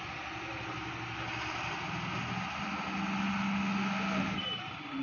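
Ashok Leyland tipper truck's diesel engine running while the Hyva hydraulic hoist lifts the dump body. The engine sound grows louder through the middle, then drops about four and a half seconds in.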